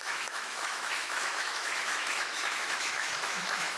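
Congregation and choir applauding: steady clapping from many hands.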